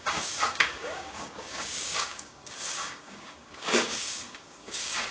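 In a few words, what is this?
broom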